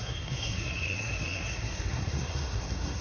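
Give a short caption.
Outdoor ambience.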